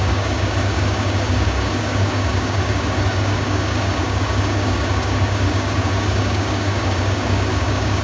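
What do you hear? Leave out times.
Steady low hum of a running kitchen appliance, with a few faint clicks of a spoon against a plastic measuring cup as sauce is stirred.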